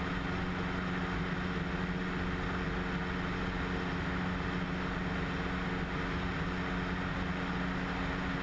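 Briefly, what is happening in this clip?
Single-engine Cessna's piston engine and propeller droning steadily in flight, a constant low hum under a steady rush of air.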